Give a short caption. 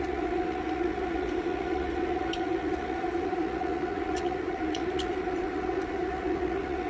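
Steady pitched whir from the cooling fans of a running fiber laser marking machine, with a few faint ticks as a hex key works the laser head's mounting screws.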